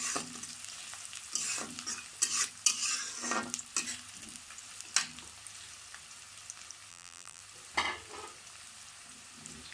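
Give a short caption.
Sliced onions and whole spices sizzling in hot oil in a black karahi while they fry to brown, with a metal spatula scraping and clacking against the pan as they are stirred.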